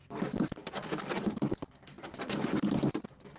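Utility knife blade scratching quickly back and forth across the bat house's tough outer shell, roughening it so bats can grip. It is a rapid run of scraping strokes that starts about half a second in.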